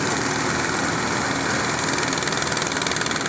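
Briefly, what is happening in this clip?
Small engine of a field threshing machine running steadily.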